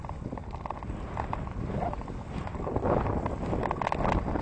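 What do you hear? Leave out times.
Bicycle ridden along a paved path.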